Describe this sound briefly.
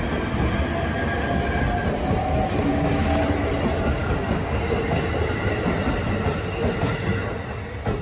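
253 series electric multiple unit train running past along a station platform: steady wheel-on-rail rumble with motor hum.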